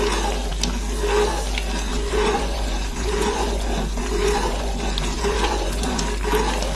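Boiling water bubbling in a pan as semolina (rava) is poured in slowly and stirred in with a metal spoon, the stirring coming in soft, regular strokes: the rava going into the boiling water for upittu.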